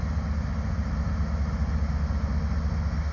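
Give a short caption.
A vehicle engine running steadily.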